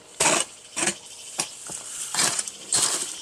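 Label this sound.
hand tool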